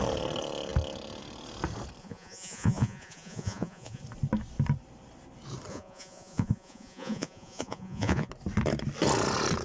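A rough growling roar at the start that fades over about two seconds, then scattered sharp knocks of plastic toys being moved, and a second rough roar shortly before the end.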